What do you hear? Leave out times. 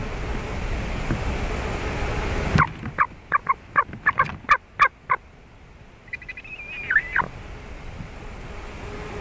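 Eagle calling: a quick run of about eight short, sharp yelps.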